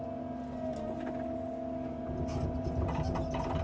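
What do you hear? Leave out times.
Cat 309 CR mini excavator running, its engine and hydraulics giving a steady hum with a held whine.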